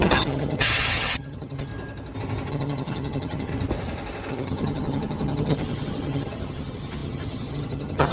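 Pneumatic tyre-changing machine working a tyre onto a car's alloy rim: a steady machine hum for several seconds, short hisses of compressed air and a couple of sharp clanks. The tyre had been leaking air at the rim and is being refitted.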